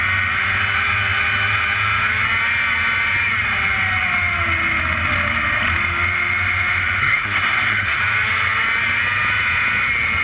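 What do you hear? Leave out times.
Open-wheel dirt-track race car engine at racing speed, heard from the cockpit, its pitch rising on the straights and falling into the turns over a steady rush of wind and road noise.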